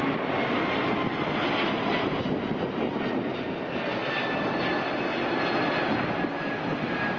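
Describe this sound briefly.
Airbus A220-300's two Pratt & Whitney PW1500G geared turbofans at takeoff thrust during the climb-out: loud, steady jet engine noise with high whining tones that slowly drop in pitch.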